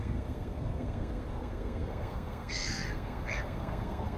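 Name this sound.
bird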